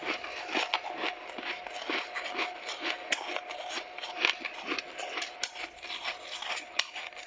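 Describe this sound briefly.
Freezer frost bitten and chewed close to a microphone: a run of soft, grainy crunches.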